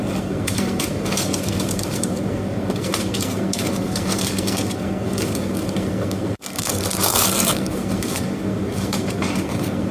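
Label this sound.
aluminium foil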